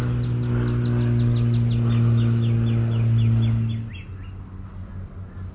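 A songbird sings a long series of quick, evenly spaced chirps that slowly fall in pitch. A louder steady low motor hum runs beneath it and cuts off about three and a half seconds in.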